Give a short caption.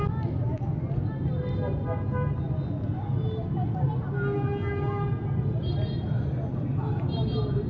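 Road traffic rumbling with repeated short car and motorbike horn toots.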